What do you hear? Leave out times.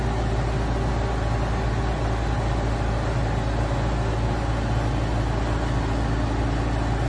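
Engine of a propane-fuelled Hoist FR-series heavy forklift running steadily as the truck drives slowly.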